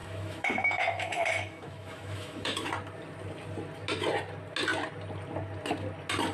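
A cooking utensil stirring chicken stew in a metal pot, scraping and knocking against the pot's sides about once a second.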